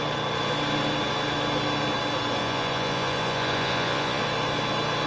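Steady hum of a running desktop computer's fans and drives, with a faint high whine over it, as it boots from a live CD.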